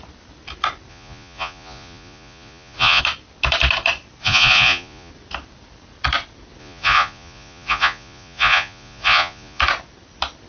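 Philco PKB92 mechanical keyboard with Outemu brown switches being typed on. A few faint key taps come first, then three short bursts of quick typing about three seconds in, then single keys pressed one at a time, a little under a second apart.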